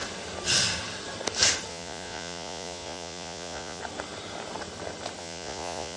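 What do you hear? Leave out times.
Water boiling under a mound of ragi (finger millet) flour in an aluminium pot: a steady bubbling crackle as the flour steams before being stirred into ragi kali.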